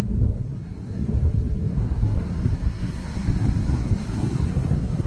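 Wind buffeting the microphone in a heavy low rumble, over the wash of choppy sea waves.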